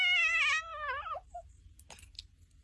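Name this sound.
cat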